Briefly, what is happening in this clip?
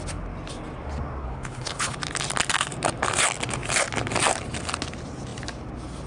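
A baseball-card pack wrapper being torn open and crumpled.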